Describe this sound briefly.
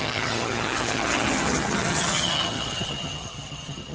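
Twin-engine business jet on final approach passing low overhead.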